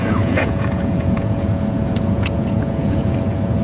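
A lioness feeding on buffalo meat, slicing it with her carnassial teeth: a few faint crunches over a steady low engine rumble.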